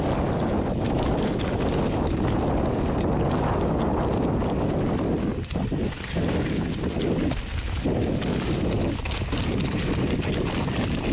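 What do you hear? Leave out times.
Hardtail mountain bike rattling down a rough dirt and rock trail: a dense, steady clatter of knocks from the bike and tyres on stones and gravel.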